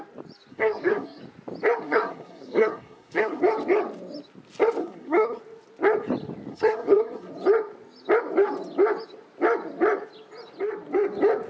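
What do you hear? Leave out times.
A leashed German Shepherd barking aggressively at a person, over and over in runs of barks broken by short pauses.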